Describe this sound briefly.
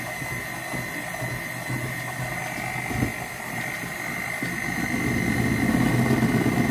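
Electric hand mixer running, its beaters whisking egg batter in a stainless steel bowl.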